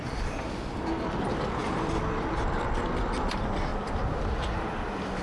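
Riding noise of a bicycle on the move: a steady low rumble of wind on the microphone and tyres on the path, with scattered light rattles and one sharp click a little past the middle.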